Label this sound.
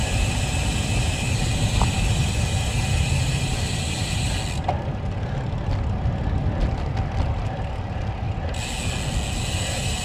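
bicycle freehub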